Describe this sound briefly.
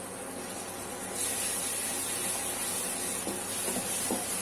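Onion-tomato masala paste sizzling in hot oil in a nonstick pan as it is stirred in with a wooden spatula.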